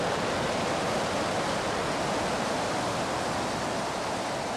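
Loud, steady rush of freefall wind buffeting the camera microphone during a tandem skydive.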